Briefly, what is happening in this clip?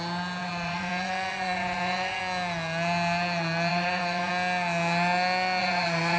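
Radio-controlled aerobatic model airplane's engine running, its pitch wavering up and down as the throttle is worked to hold the plane in a nose-up hover.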